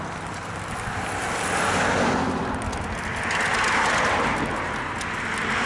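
Road traffic: cars passing one after another in the opposite lane, their tyre and engine noise swelling about every two seconds, over a steady low rumble from the moving vehicle carrying the microphone.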